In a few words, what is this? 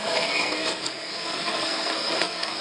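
hand mixer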